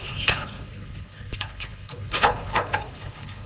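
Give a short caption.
A hand tool scraping and prodding at flaking rust scale and resin in the sump of a steel boat hull, in irregular scratchy strokes with a few louder scrapes. The resin poured into the sump has failed, and rust has formed beneath it.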